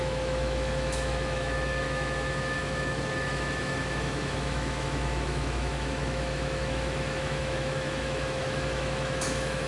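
Chamber vacuum sealer running its vacuum pump, a steady hum with a held tone. A click about a second in and another near the end.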